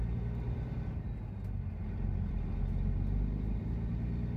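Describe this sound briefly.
Kenworth W900 semi truck's diesel engine running as the truck drives down the road.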